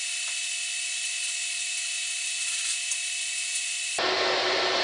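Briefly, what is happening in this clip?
Steady hiss of a TIG welding arc building up a worn journal on a BMW M30 camshaft.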